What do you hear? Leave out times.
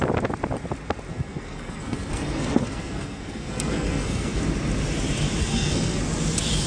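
Engine of a 1998 Tofaş 1.6 SLX, a 70-horsepower four-cylinder, running as the car drives, heard from inside the cabin with road noise.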